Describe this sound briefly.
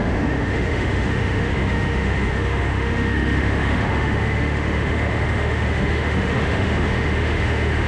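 Go-kart engine running continuously, its pitch rising and falling with the throttle, under a steady rush of wind noise.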